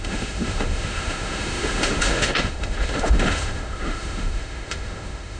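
A few sharp clicks and knocks, the loudest about two and a half seconds in, over a steady low rumble.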